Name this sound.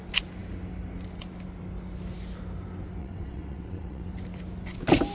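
car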